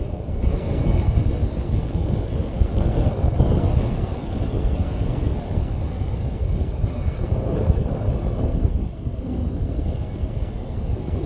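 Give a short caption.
Wind rushing over an action camera's microphone during a tandem paraglider flight.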